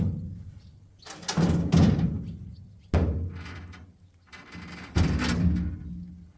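Metal side board being fitted onto a flatbed farm trailer: four loud clanks and bangs, a second or two apart, each ringing on briefly, the third the sharpest.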